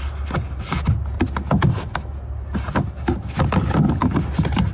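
Hard plastic speaker grille and trim being handled and pressed into place, giving a scatter of irregular clicks and knocks, the sharpest ones a little under two seconds in and again near the end, over a low steady hum.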